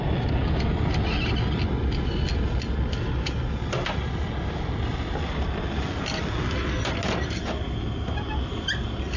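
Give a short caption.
Steady roar of a gas torch heating a copper soldering iron, with scattered sharp metallic clicks and taps.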